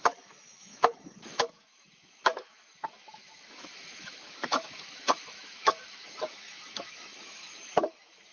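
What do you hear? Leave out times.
Wood being struck again and again, typical of an axe chopping.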